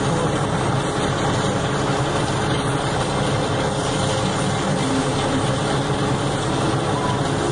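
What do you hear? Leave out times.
Loader-mounted rotary snowblower running steadily under load, its heavy engine and blower throwing a tall plume of snow.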